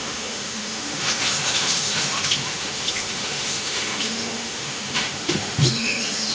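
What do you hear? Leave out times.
Onion and gram-flour pakoras sizzling and bubbling as they deep-fry in hot oil, a steady hiss with scattered crackles.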